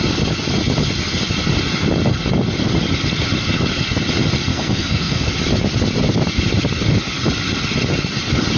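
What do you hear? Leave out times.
Peckett 0-4-0 tank steam locomotive running along the line, heard from its footplate: a steady, loud mix of running noise and steam hiss.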